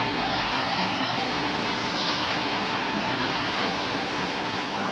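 Train crossing a steel-girder railway bridge overhead, heard from underneath as a loud, steady noise.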